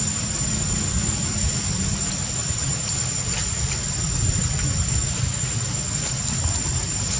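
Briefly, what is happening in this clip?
Steady high-pitched drone of a forest insect chorus, crickets or cicadas, over a low rumble.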